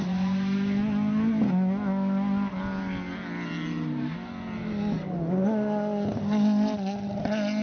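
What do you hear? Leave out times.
Rally car engine running hard at high revs, its pitch dipping briefly several times.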